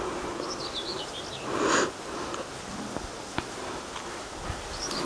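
Small songbirds chirping faintly in short twittering phrases, about half a second in and again near the end. A short soft noise about two seconds in.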